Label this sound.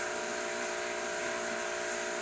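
hum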